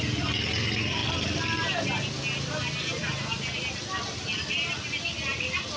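A motor vehicle's engine running close by, a low hum that fades out about four seconds in, over background voices.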